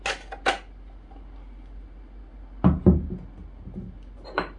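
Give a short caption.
Scattered clicks and light knocks of an audio interface's casing and side caps being handled and set down on a wooden desk.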